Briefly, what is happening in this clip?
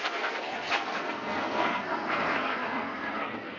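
Hawker Hunter jet fighter's single turbojet engine passing overhead in a flypast.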